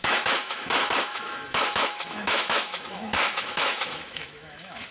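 Rapid semi-automatic pistol fire: about ten shots, mostly in quick pairs (double taps) a fifth of a second apart, each pair about half a second to a second after the last, all within under four seconds.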